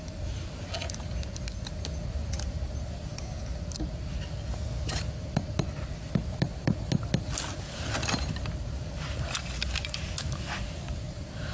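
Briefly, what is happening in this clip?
Thin bamboo sticks clicking and clattering against each other as they are handled and fitted into a stick trap.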